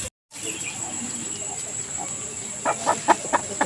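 Chicken clucking: a quick run of about six short clucks in the last second, over a steady high-pitched whine.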